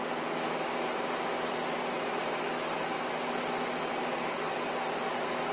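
Steady, unchanging drone of a single-engine light aircraft's piston engine and propeller, with airflow noise, as heard inside the cockpit in flight.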